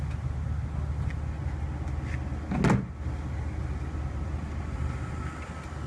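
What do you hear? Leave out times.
Steady low hum.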